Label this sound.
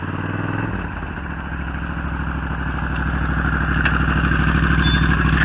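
motorcycle engine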